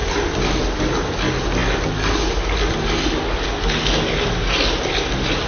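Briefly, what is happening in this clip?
A cow being milked by hand, milk squirting into a steel pail in a steady, even rhythm of alternating strokes.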